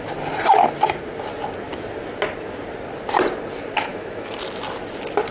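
A cardboard box being handled as a smart band is taken out of it: scattered light knocks and scrapes, about six in all, the loudest about half a second in.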